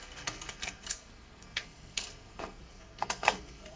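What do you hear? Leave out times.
Irregular clicks and taps of hands handling a Dell Inspiron laptop's plastic base and a screwdriver working at its screws.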